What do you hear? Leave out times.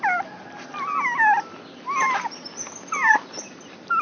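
A litter of young puppies squeaking and whimpering while they nurse.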